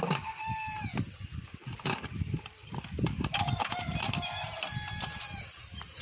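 Sharp metallic clicks and knocks from hand-fitting a brass plug into the cover of a stopped single-cylinder diesel engine, with an animal calling twice in the background, each a long held call, the first falling off at its end.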